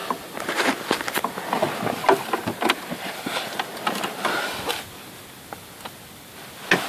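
Scattered clicks, knocks and rustles from handling things inside a car cabin, with two sharper knocks about two and seven seconds in. The sounds are busier for the first five seconds, then quieter. No engine running is heard.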